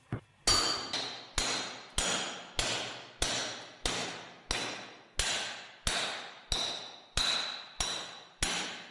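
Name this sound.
hammer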